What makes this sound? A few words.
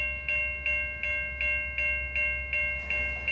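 crossing bell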